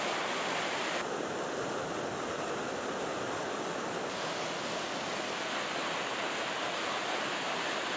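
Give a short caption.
Whitewater of the Brenta river rushing steadily and loudly, a continuous even roar of moving water.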